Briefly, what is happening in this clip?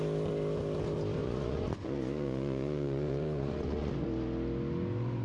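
Rally car engines at full throttle, passing one after another, their pitch climbing and dropping sharply with gear changes and lifts off the throttle.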